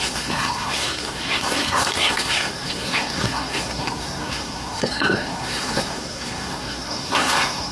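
Cleaver chopping and pressing through the neck of a large magur catfish on a wooden stump, with scattered knocks and wet crunches. The sharpest knock comes about halfway through.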